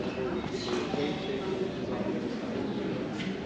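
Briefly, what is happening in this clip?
Several people talking, with footsteps on cobblestones.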